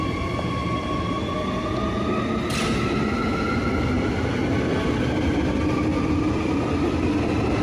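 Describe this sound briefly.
Alstom C-series electric railcar pulling away, its traction motors whining with several tones that climb steadily in pitch over the rumble of the wheels.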